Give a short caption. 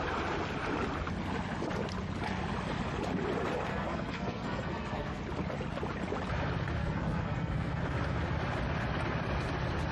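Shallow seawater splashing and sloshing irregularly around wading legs, over a steady low rumble of wind on the microphone and surf.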